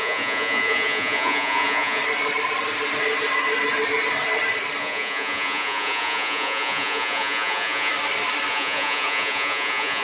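Hand-held hair dryer running steadily while drying hair: a constant rush of air with a steady whine in it.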